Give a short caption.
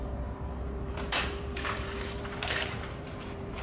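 Crows cawing.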